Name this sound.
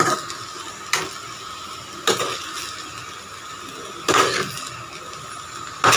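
stirring spoon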